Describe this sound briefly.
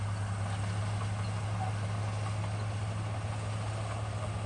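Heavy diesel engine of road-building machinery running with a steady low drone.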